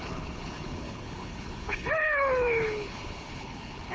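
A person's high-pitched squeal or 'whooo' about two seconds in, sliding down in pitch for about a second, after a fainter falling call at the start. Underneath is a faint wash of sea water as a wave breaks over the rocks and foams into the rock pool.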